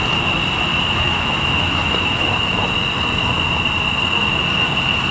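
Crickets chirring in one steady, unbroken high-pitched drone over a faint background hiss.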